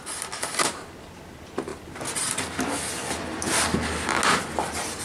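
A cardboard sheet being lifted and peeled back off a polystyrene packing tray: light rustling and scraping of card on polystyrene, with a few clicks and one sharp tap about four seconds in.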